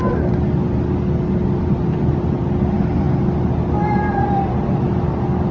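A toddler's short, high calls coming through a baby monitor's small speaker: one right at the start and another about four seconds in, as she asks for the door to be left open. They sit over the monitor's steady hiss and hum.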